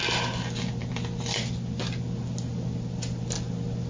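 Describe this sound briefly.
A paper sticker being peeled off its backing sheet and handled.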